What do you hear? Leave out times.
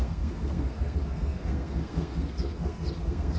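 Jet boat engine idling with a steady low rumble, with a few faint high chirps over it.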